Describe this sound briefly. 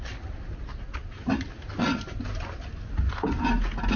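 Knocks and clinks of a pot and cooking utensils.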